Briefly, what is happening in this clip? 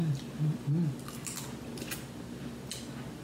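Boiled crawfish being peeled by hand and sucked, with scattered sharp clicks from the shells and mouth.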